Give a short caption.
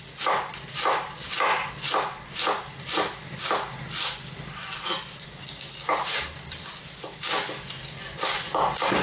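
Chef's knife chopping green onions on a bamboo cutting board.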